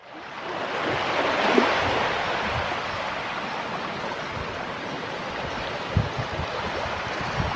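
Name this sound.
waves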